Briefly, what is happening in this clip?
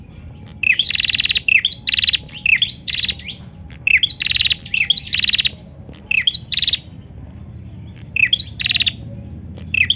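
Female prenjak (a small prinia-type songbird) calling in a cage.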